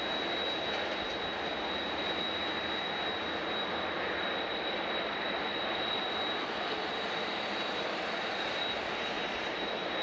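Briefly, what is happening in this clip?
Airliner engines running steadily: an even, rushing engine noise with a constant high-pitched whine that holds at one level throughout.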